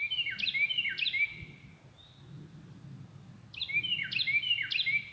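Carolina wren singing two songs a couple of seconds apart, each of three quick repeated phrases, over a faint low background rumble.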